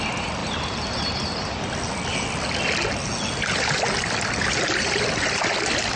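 Shallow lake water splashing and lapping, with a busier run of small splashes from about three seconds in.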